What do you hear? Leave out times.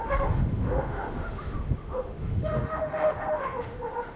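Dogs barking and yelping, in short repeated calls.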